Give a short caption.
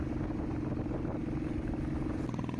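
Royal Enfield motorcycle engine running steadily while riding along.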